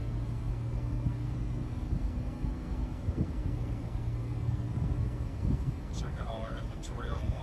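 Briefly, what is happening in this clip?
Cabin noise of a 2012 Toyota Prius Plug-in pulling away from a stop.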